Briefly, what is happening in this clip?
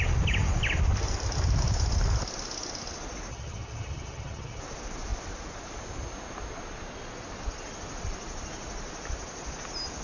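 Insects buzzing steadily in a high register, with short bird chirps.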